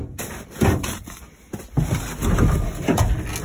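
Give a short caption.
Irregular thumps, knocks and rustling as someone climbs into the cab of an old pickup truck.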